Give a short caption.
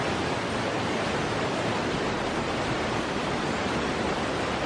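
Mountain brook rushing down cascades and waterfalls through a narrow rock gorge: a loud, steady wash of white water.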